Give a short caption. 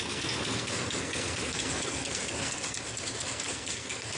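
Stationary diesel engine driving a belt-driven groundnut thresher, running steadily. Its rapid, even knocking is mixed with the hiss and rattle of the threshing machine.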